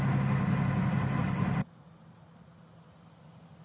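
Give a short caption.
Loud steady vehicle drone with a strong low hum.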